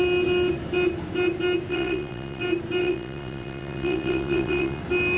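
A car horn honking in quick runs of short toots, with one longer toot near the end, over steady road noise heard from inside a moving car.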